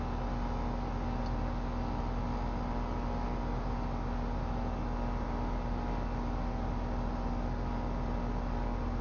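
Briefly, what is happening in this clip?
Heat pump outdoor condensing unit running steadily in cool mode, compressor and condenser fan together making a constant hum with a steady low tone.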